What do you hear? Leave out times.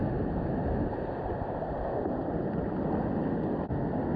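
Whitewater rapids of a steep mountain creek rushing loudly around and under a kayak running them, a steady, dense rush of water.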